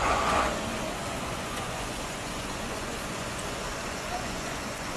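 Motor vehicle running on a wet, flooded road: a steady wash of noise, louder for the first second or so.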